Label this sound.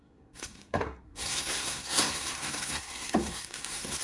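plastic bag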